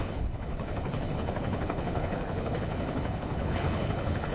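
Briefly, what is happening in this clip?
Steady low helicopter rotor rumble throughout.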